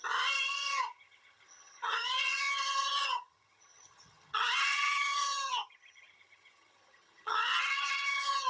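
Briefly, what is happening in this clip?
Chickens calling.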